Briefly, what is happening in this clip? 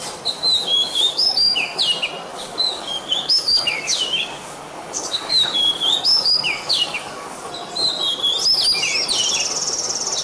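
Oriental magpie-robin (kacer) singing.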